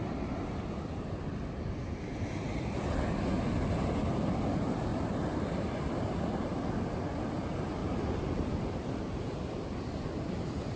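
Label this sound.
ocean waves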